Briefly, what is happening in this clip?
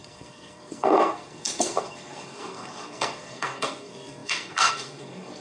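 Irregular metallic clinks and knocks as hands and tools work on the battery fittings of a Harley-Davidson Street 750 motorcycle during a battery change. There are about ten sharp clinks.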